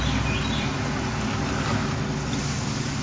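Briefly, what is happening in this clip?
Steady low hum of a motor or engine running.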